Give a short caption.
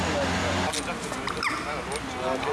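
Indistinct voices talking in the background.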